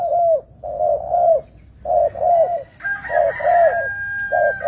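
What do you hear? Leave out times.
Spotted dove cooing, short falling coos repeated in quick groups throughout.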